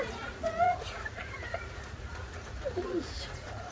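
A chicken clucking a few times: short calls at the start, just under a second in, and again about three seconds in.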